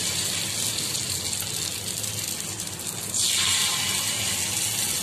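Appe batter sizzling in the hot oiled cavities of an appe pan as spoonfuls are poured in. A steady hiss, with a louder burst of sizzling about three seconds in as another spoonful hits the oil.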